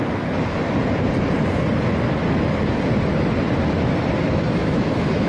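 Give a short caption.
Steady low roar of ocean surf breaking on a reef, mixed with wind on the microphone; even throughout, with no distinct single events.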